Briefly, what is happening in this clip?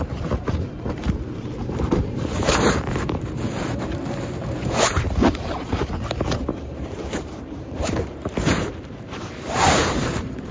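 Rustling, scraping and small knocks of a camera being handled with its lens covered, close to the microphone.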